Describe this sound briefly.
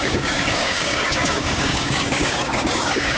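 Coin-operated car-wash vacuum running, its hose nozzle drawn over a car's carpet floor mat and sucking up sand and grit, which crackles and rattles through the hose.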